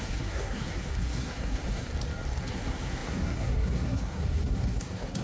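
Rain falling on wet paving stones, a steady wash of noise with scattered light ticks of drops, over a low rumble.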